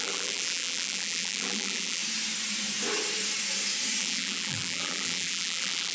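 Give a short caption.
Tap water running steadily into a bathroom sink, a continuous hiss.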